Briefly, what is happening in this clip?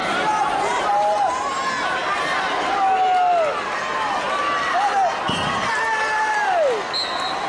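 Arena crowd noise: many spectators and coaches shouting and calling out at once over a steady hubbub.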